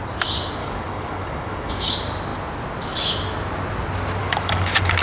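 Young tawny owl giving three short, hoarse, hissing calls, the food-begging call of a fledgling, spaced a second or more apart. Near the end a rapid run of louder clicks and scrapes sets in.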